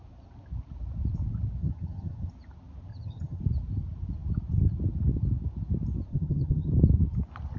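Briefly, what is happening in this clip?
Kayak paddle strokes.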